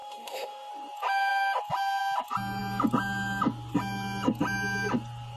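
X-Carve CNC router's stepper motors whining through several short moves, each starting and stopping with a quick slide in pitch. A steady low hum comes in about two seconds in.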